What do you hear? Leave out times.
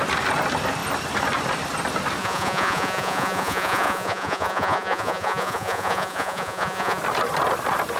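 Sawmill resaw line running: board conveyors and chains clattering with a dense stream of rapid knocks as sawn kiln-dried pine boards ride along, over steady machinery noise.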